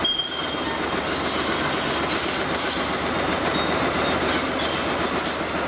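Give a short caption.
Demolition excavators working through a gutted reinforced-concrete building: steady engine noise under continuous scraping and crunching of concrete rubble and steel, with short high metallic squeals scattered throughout and an occasional knock.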